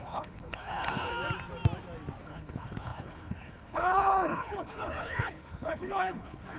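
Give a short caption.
Players' voices shouting across an open football pitch.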